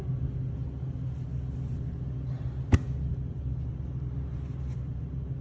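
Steady low hum with faint rustling of toilet paper being handled and torn, and one sharp click about two and a half seconds in.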